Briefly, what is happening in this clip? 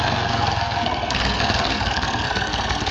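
A small farm tractor's diesel engine running steadily under load as it pulls a tillage implement through the soil.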